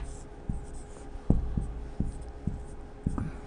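Marker pen writing on a whiteboard: a quick, irregular series of short strokes and taps of the tip against the board as the words are written out.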